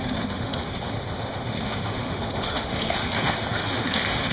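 Steady running of a small boat's outboard motor at trolling speed, with water and wind noise. About three seconds in, a hooked fish thrashes and splashes at the surface beside the boat.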